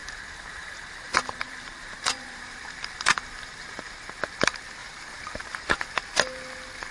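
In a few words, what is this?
waterfall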